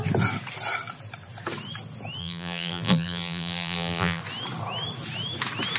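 Soft wet rustles and clicks of hands working stuffing into a raw lamb carcass, with one sharp click about three seconds in. Over this, from about a third of the way in, a series of short high calls that rise then fall repeats about twice a second.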